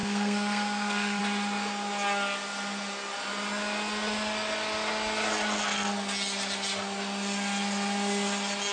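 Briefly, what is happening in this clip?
Orbital sander running against weathered wood, a steady motor whine over the hiss of sandpaper rubbing the surface as old flaking glaze is sanded off.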